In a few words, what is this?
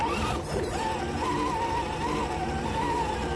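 RC car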